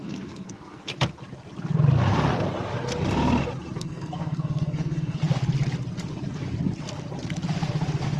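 Fishing boat's engine running steadily with a low, evenly pulsing hum, with a sharp click about a second in and a louder, noisier stretch a couple of seconds later.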